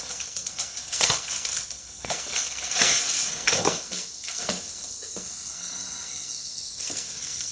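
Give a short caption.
Hands handling a fuel pump assembly and tools on a workbench: scattered clicks and knocks of plastic and metal parts.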